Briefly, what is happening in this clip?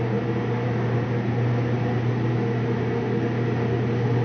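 Steady low mechanical hum with a fan-like rush from kitchen machinery running. It is constant and unchanging throughout.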